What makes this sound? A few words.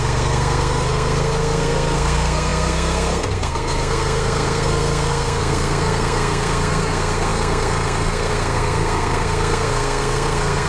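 motorcycle engine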